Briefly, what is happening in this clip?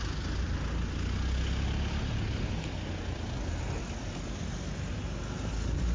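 Road traffic passing.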